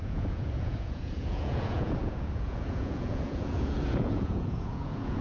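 Wind rushing over the microphone on a moving boda boda motorcycle taxi, with the motorcycle's engine running underneath.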